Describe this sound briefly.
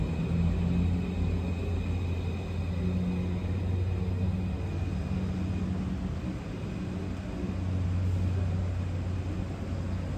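Santiago Metro AS-02 train running: a steady low rumble with a faint high whine above it.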